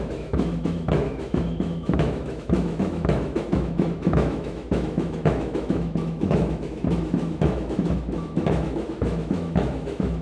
Leuven, Belgique - Gay pride parade
Gay pride parade passes through the city, with drums and whistles.
Leuven, Belgium